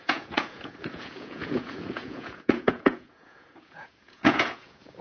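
Handling noises: scattered knocks and rustling as gear is picked up and moved about, with two sharp knocks close together near the middle and a longer rustle about four and a half seconds in.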